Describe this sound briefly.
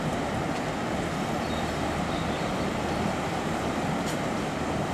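Swollen river in flood rushing.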